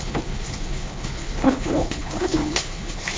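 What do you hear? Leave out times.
Chopped vegetables frying in a metal kadai with a steady faint sizzle, while a spatula stirs them, scraping and tapping irregularly against the pan.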